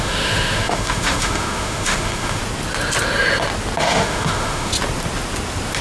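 Scattered small clicks and taps, about a dozen of them, as a paintbrush is worked in PVA glue on a hand-held paper plate and dabbed onto a board, with faint handling rustle between.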